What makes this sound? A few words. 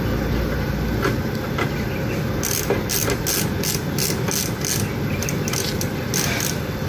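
air conditioner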